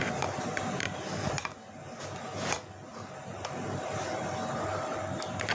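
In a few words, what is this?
room hum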